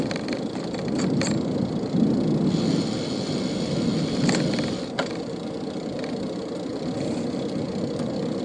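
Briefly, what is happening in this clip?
City street traffic: cars and engines running and passing in a continuous rumble, with a few sharp clicks and rattles along the way.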